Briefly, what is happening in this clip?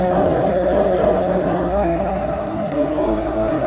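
Suzuki Birdie 50 (FR50) moped's single-cylinder two-stroke engine and exhaust while riding.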